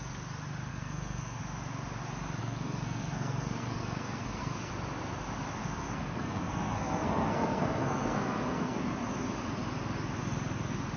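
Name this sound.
traffic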